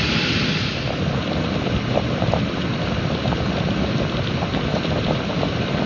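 Backpacking stove burning steadily under a pot of water being brought to the boil, a hiss on top dying away about a second in, then light ticks and pops as the water heats.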